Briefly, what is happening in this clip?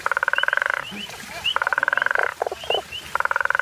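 Male guttural toads (African common toads) giving their pulsed, snoring breeding calls.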